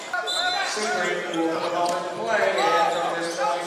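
Gym game sounds during a basketball game: a basketball being dribbled on a hardwood court, with players' and spectators' voices echoing in a large gym.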